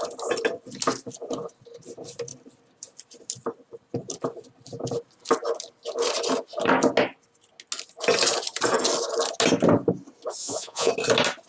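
Paracord and a metal lacing needle being handled as the cord is pulled through and tightened: an uneven run of rustles and scrapes with light metallic clinks.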